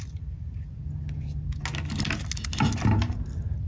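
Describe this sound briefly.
Light clicks and clatter of an old Weller soldering gun's parts being handled and pried apart by hand.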